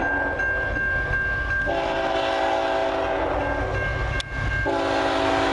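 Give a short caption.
Horn of a CN ET44AC diesel locomotive sounding for a grade crossing: two long blasts.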